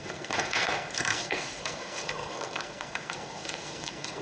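Fingers pressing and tapping on a thin plastic candy-kit mould tray while pushing dough into it: a handful of sharp clicks in the first second and a half, then fainter scattered ticks.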